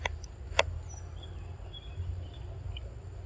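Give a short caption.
A macaque eating: a few sharp clicks as it bites and handles small pieces of food, over a steady low rumble.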